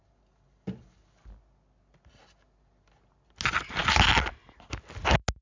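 Microphone being handled as it is switched back on. A click about half a second in is followed by a few faint rustles. Loud scraping and rubbing on the mic starts just before three and a half seconds in, with brief cut-outs near the end.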